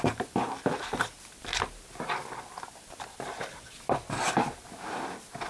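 Hands handling and setting down trading-card packs and card boxes on a playmat: scattered knocks and rustling, with the sharpest knock about four seconds in.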